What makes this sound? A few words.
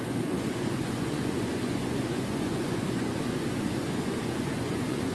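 river rapids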